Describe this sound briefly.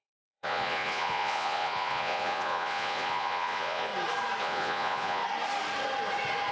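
Basketball game sound in a gym: a ball bouncing on the hardwood court among many overlapping spectators' and players' voices, with a few short high squeaks.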